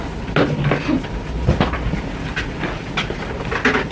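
Knocks and clicks of a drawing board and papers being handled at a desk, the loudest about half a second in, over low room noise.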